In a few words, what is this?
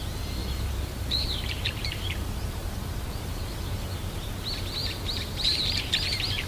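songbird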